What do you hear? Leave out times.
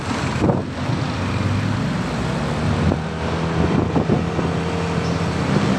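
Motor scooter riding in heavy road traffic.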